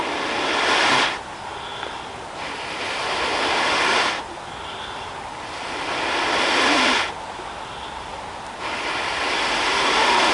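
A person blowing long, steady breaths into a smouldering tinder bundle to coax a bow-drill ember into flame: four blows, each growing louder and then stopping abruptly.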